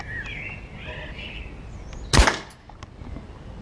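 Air rifle firing a single pellet shot about two seconds in, one sharp crack.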